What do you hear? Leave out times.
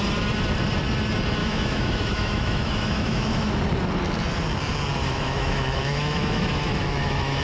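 Two-stroke Tag Cadet racing kart engine running hard, its revs rising and falling through corners.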